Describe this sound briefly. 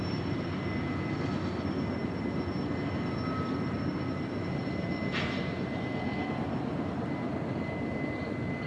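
Union Pacific freight train's diesel locomotives running with a steady drone and rumble as the train rolls past.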